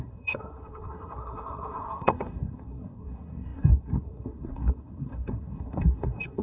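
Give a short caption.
Haswing bow-mount trolling motor's electric steering motor whining as it turns the motor head.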